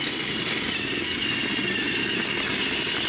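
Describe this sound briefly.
Battery-powered Thomas & Friends TrackMaster toy train running on plastic track: a steady electric motor whir with its wheels rattling along the rails. It grows a little louder and softer as the train circles the layout.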